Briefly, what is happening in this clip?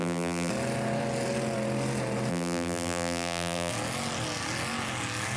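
Engines of lifted Chevy mega mud trucks revving hard, the pitch swinging up and down again and again, as their big tires churn through deep mud.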